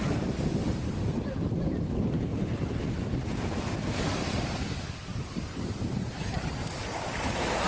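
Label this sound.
wind and surf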